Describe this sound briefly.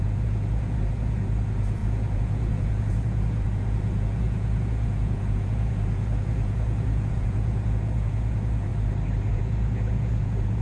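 Sightseeing boat's engine running steadily, a constant low drone heard from on board.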